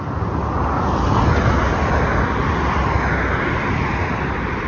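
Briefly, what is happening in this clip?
Road traffic passing close by, one vehicle after another.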